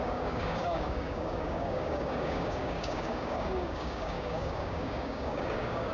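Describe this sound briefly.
Low, steady murmur of spectators' chatter in a bowling hall.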